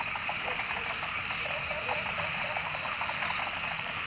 Hualong Ln., Yuchi Township, Nantou County - Frogs and Insects sounds
Frogs chirping, Sound of insects, Dogs barking
Zoom H2n MS+XY